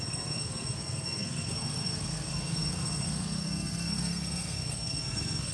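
Low, steady engine rumble of a distant motor, swelling a little with a hum in the middle, with thin steady high-pitched tones above it.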